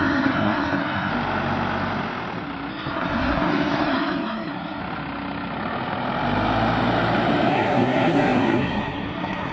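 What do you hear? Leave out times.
Caterpillar 424B2 backhoe loader's diesel engine running as the front loader bucket pushes and lifts soil.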